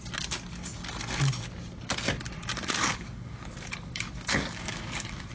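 Clear plastic bag around a small kids' meal toy crinkling as it is handled: irregular crackles, with a sharper snap a little past halfway.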